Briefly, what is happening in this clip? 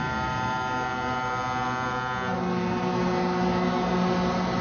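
Show trucks' air horns blowing a long, sustained multi-note chord as a truck drives past.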